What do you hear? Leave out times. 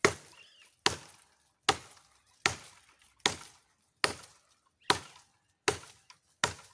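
Machete blade chopping into a wooden tree branch. Scattered blows come first.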